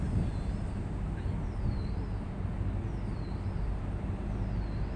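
Steady low rumble and hum of a VL10 electric locomotive standing at the head of its train. Over it, a high chirp that dips and rises repeats about every second and a half.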